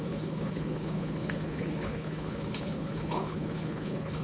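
Safety razor scraping through lathered stubble on the upper lip and cheek in quick short strokes, a faint rasp about three or four times a second, over a steady low hum.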